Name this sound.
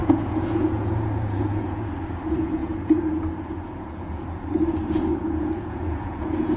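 chipmunk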